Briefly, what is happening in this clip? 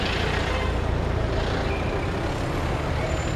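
Busy street traffic: engines running in a steady low rumble as a bus passes close by.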